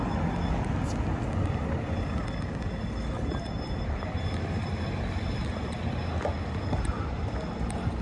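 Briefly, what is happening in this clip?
Street traffic noise: a steady wash of passing vehicles with a low rumble, no single event standing out.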